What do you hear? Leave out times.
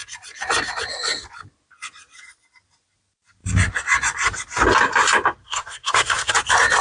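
Scouring pad scrubbing the greasy metal exhaust heat shield of a BMW E30 motor mount, in bursts of strokes with pauses between.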